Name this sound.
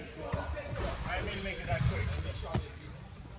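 basketball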